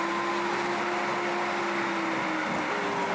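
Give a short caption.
Car interior noise at cruising speed: steady road and tyre noise from studless winter tyres under a continuous engine hum whose pitch drifts and steps up and down with changes in speed.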